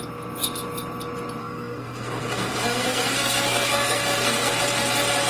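A few light metallic clicks, then a Jet metal lathe starts up about two seconds in and runs steadily, its spindle spinning up with a slight rising whine.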